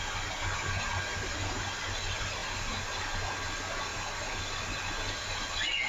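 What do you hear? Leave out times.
A spoon stirring a soft, wet mashed-potato and egg dough in a glass bowl: quiet, continuous squelching and scraping.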